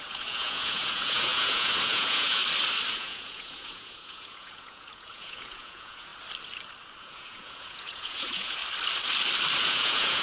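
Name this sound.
surf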